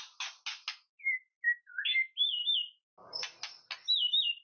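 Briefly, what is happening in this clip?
White-rumped shama singing a varied run of phrases: clear whistled notes and slurs mixed with fast, dry rattling trills, with short pauses between phrases.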